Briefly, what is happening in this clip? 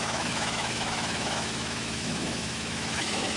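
Pressure washer wand blasting high-pressure water at a trailer.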